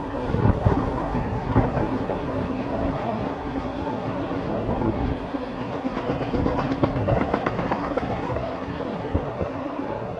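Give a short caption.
Freight train's intermodal cars, flatcars loaded with trailers and containers, rolling past. The wheels clatter over the rail joints under a steady rumble.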